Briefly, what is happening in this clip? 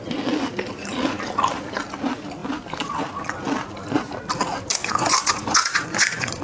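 Crisp fuchka (pani puri) shells, dipped in tamarind water, being bitten and chewed.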